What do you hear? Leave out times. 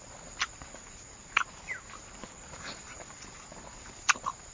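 A person eating.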